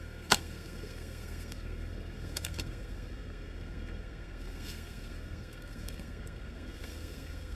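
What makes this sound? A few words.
grass cutting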